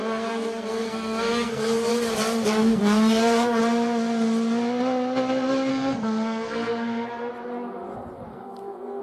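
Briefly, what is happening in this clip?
Autobianchi A112 hillclimb car's four-cylinder engine revving hard, its pitch held high and dropping in steps at the gear changes.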